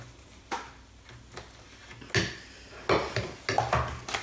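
About half a dozen sharp clicks and taps as the lid of a baking powder can is worked loose and pried off, sparse at first and coming closer together in the last two seconds.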